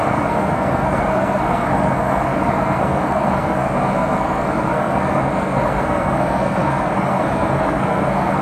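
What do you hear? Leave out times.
Cabin noise of a Boeing 737-800 in flight, heard from a seat by the wing: the CFM56-7B turbofans' steady drone mixed with the rush of air past the fuselage, with a few held hums under it.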